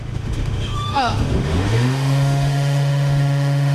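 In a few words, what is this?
scooter engine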